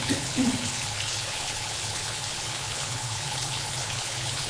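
Stuffed bitter gourds (karela) sizzling steadily as they fry in hot oil in an aluminium karahi, with a low steady hum underneath.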